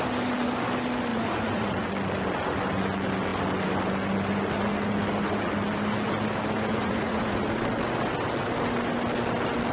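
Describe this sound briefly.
RC P-51 Mustang model airplane in flight, heard from a camera on the airframe: the motor and propeller drone steadily under a heavy rush of wind.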